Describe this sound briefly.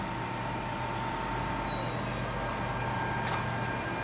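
Double-decker electric train standing at the platform: a steady hum with a few thin whining tones from its onboard electrical and ventilation equipment.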